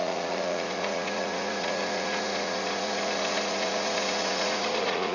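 RC model airplane's electric motor and propeller running at a steady speed: an even, unchanging motor whine.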